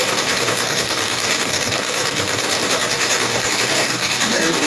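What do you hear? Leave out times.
Multi-needle embroidery machine stitching at speed: a fast, steady mechanical rattle of the needle punching through the fabric, running without a break.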